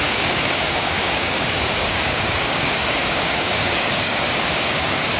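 Waterfall pouring close by: a loud, steady rush of falling water with no breaks, cutting in abruptly.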